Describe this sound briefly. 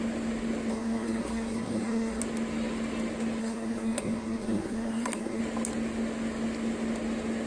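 Steady electric motor hum with a low droning tone, as from a room fan, and a few faint clicks of plastic popsicle moulds being handled.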